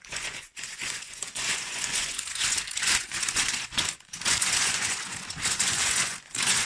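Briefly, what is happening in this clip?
Plastic shopping bags crinkling and rustling as they are crumpled and pushed into a cardboard box as packing fill, in stretches with short breaks.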